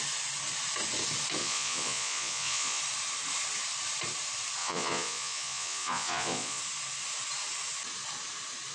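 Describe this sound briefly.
Pork and jackfruit chunks sizzling as they fry in a metal pot, with scattered knocks and scrapes of a wooden spatula stirring against the pot.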